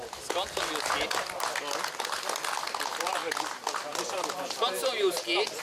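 A small crowd clapping, the claps starting about half a second in, with people talking underneath.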